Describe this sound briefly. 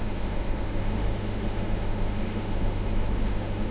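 Steady electrical hum from bench equipment, a low mains-type drone with a light hiss over it.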